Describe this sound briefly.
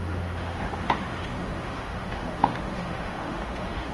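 Tennis rally on a hard court.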